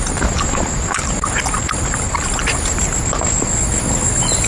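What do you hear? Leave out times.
Close-up mouth sounds of chewing crunchy dried fried pork: irregular sharp crunches and clicks.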